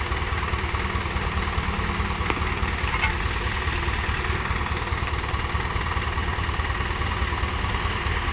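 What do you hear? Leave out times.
Mitsubishi dump truck's diesel engine idling steadily, with a low, even hum throughout.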